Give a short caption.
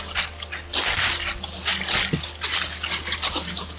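A white-tailed deer buck walking through dry fallen leaves, the leaves crunching and rustling irregularly under its hooves.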